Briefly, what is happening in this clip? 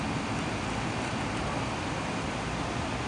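Heavy thunderstorm rain falling over city streets and rooftops, a steady even rush.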